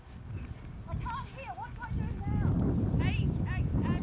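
Hoofbeats of a horse moving on a sand arena, with background calls or voices. A louder low rumble comes in about halfway through.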